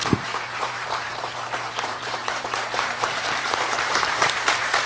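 An audience applauding, a dense patter of many hands clapping that grows a little louder in the second half. There is a brief low thump just after the start.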